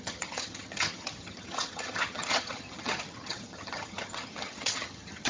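Foil blind-bag packet being cut and pulled open by hand: a run of irregular short crinkles and crackles, with a louder crackle near the end.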